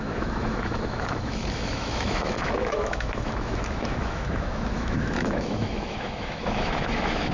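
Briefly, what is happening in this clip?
Mountain bike rolling along a dirt trail strewn with dry leaves: steady tyre noise on the dirt.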